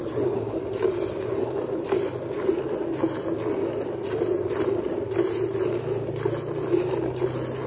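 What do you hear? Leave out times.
Water buffalo being milked by hand into a steel bucket.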